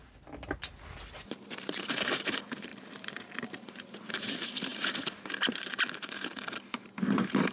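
Nylon shoulder straps of a Veto Pro Pac Tech Pac Wheeler tool backpack being folded and stuffed back into their pocket. The sound is a run of fabric rustling and handling noise, broken by irregular clicks and knocks from the straps' metal clips.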